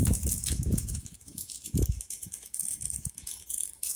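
Electric arc welding crackling with an uneven spitting hiss, heard from some way off. Low rumbling bursts on the microphone in the first second and again about two seconds in.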